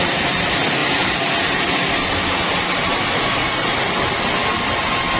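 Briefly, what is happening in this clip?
Sawmill band saw running steadily and cutting through red meranti timber, with a continuous hissing whine.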